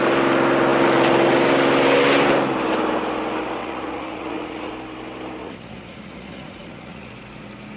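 A Jeep engine running at a steady pace as it drives along a road, loud at first and fading over the first few seconds to a low, steady drone.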